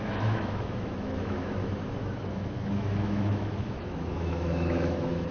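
A motor vehicle's engine running, a low steady hum that shifts in pitch about halfway through.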